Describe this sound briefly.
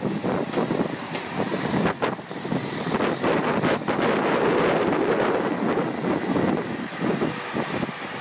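Class 158 diesel multiple unit moving along the platform close by: diesel engine running, with wheels clicking and knocking over the rail joints.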